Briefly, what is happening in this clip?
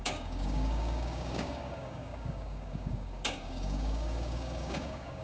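Ford F700's 6.1-litre gas V8 running steadily, driving the PTO hydraulic pump that works the Altec boom as it lifts the basket.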